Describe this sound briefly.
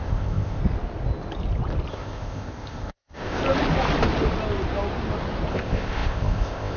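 Wind buffeting the microphone and sea water washing against the side of a boat, with people's voices at times and many short clicks and knocks from fishing gear and handling on deck.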